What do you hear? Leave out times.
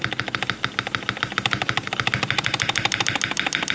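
Mode Eighty custom mechanical keyboard with linear switches, heard on polycarbonate and POM plates. First comes a fast, even run of spacebar presses.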